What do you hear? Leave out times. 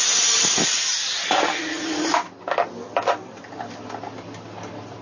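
Hot, freshly cut metal nut quenched in a pot of water.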